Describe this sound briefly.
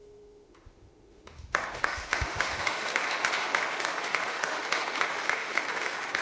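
The accompaniment's last held chord fades out.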